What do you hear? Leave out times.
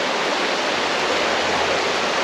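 Shallow, rocky river flowing: a steady rushing of water, with a few faint ticks of small splashes.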